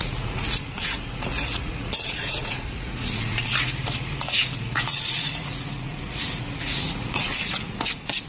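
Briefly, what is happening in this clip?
Metal spoon stirring dry wheat flour and brown sugar in a stainless steel bowl, scraping against the bowl in many quick, irregular strokes.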